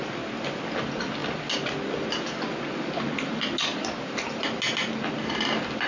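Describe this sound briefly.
Eating at a table: scattered sharp clicks and clinks of a spoon against dishes and a serving platter, about a dozen at irregular moments, with chewing between them.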